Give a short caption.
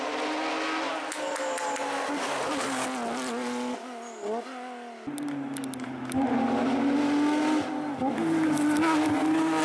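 Rally car engine at full stage pace, its pitch climbing and falling as it accelerates through the gears and lifts for corners.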